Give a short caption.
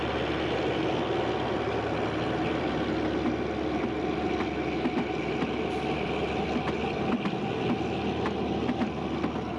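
ZDM-3 narrow-gauge diesel locomotive's engine running under power as it slowly hauls its train past.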